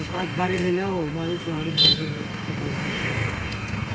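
A motorcycle engine runs under a man's talk, with a short high horn toot about halfway through.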